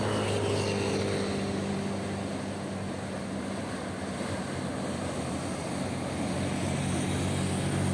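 Waves washing and breaking over a rocky shore, a steady rushing hiss, with a low steady engine drone running under it, such as a motorboat or aircraft in the distance.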